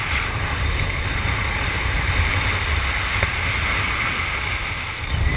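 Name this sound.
wind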